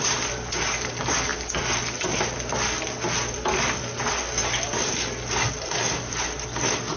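Dry rice grains being stirred in hot oil in a frying pan with a black slotted spatula, repeated irregular scraping strokes over a light sizzle as the rice toasts before the liquid goes in.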